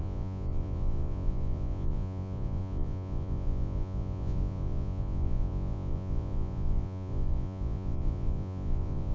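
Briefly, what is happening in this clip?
A steady low rumble with a hum in it, unchanging throughout.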